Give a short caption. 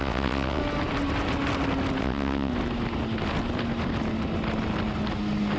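Motorcycle engine at track speed, its note climbing under acceleration and falling away as the rider rolls off and slows, several times over.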